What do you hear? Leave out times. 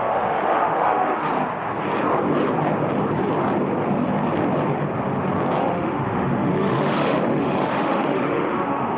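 Fighter jet flying at an airshow: a steady, loud rush of jet engine noise that holds throughout.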